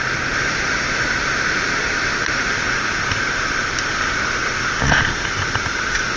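Steady rush of flowing river water, with one sharp click about two seconds in and a brief rustle about four and a half seconds in.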